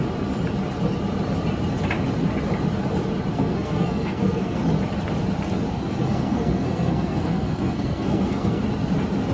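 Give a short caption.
Potato roller sorting table running: turning rollers carry potatoes that tumble and knock against each other in a steady low rattle with scattered light knocks.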